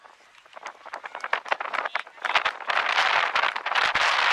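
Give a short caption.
Spectators on the sideline of a youth soccer match cheering and clapping.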